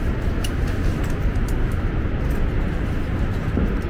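Steady low rumbling noise with a few faint, light clicks scattered through it.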